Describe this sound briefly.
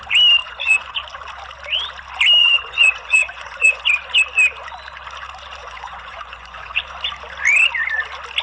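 Orange-headed thrush singing in short bursts of quick, high, chattering chirps, with a steady rush of flowing water underneath.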